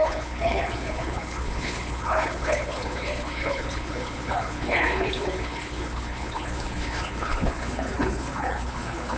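Steady hum and water trickle of aquarium equipment, with faint voices in the background and a single sharp click about seven and a half seconds in.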